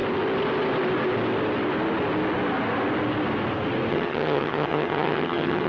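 Dirt late model race cars' V8 engines running at racing speed around the dirt oval: a continuous loud drone whose pitch wavers up and down as the cars go by.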